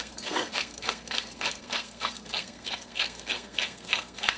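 Hand pepper mill grinding black peppercorns, twisted back and forth in a steady rhythm of short grinding rasps, about three a second.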